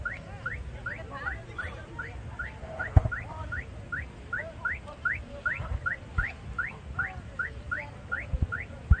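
High, short rising chirps repeated evenly about three times a second, over low wind rumble on the microphone. There is a sharp thump about two and a half seconds in and another near the end.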